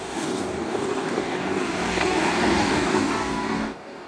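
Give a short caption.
Mercedes G500 with its 4.0-litre V8, driving down a steep loose-gravel slope; the engine and tyres on gravel grow louder as it nears.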